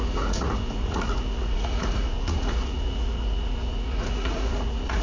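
A spoon folding whipped cream into a thick white-chocolate mixture in a stainless steel bowl: soft squishing and scraping, with a few light clicks of metal on metal scattered through.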